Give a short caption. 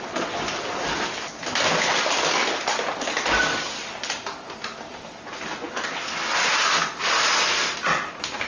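Groceries being unpacked from a canvas shopping bag: the bag and plastic packaging rustle and crinkle, and several sharp knocks sound as cans, jars and tubs are set down on the kitchen counter.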